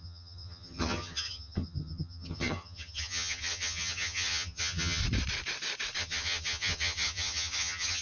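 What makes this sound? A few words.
spray paint can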